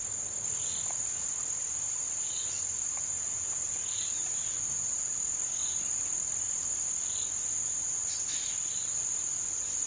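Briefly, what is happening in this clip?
Insects in vegetation making a steady high-pitched drone.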